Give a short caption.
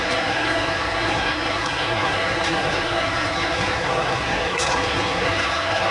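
Steady, unchanging ship's machinery drone made of several held tones, with a few sharp clicks.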